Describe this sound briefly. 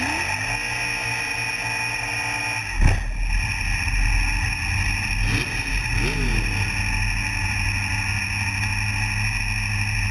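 Super Comp dragster's V8 engine idling, heard up close from the car.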